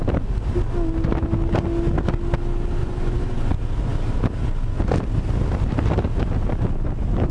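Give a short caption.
Porsche 718 Cayman GT4's flat-six engine at speed on track, heard from inside the cabin under heavy road and wind noise. The engine note rises in pitch several times as the car accelerates.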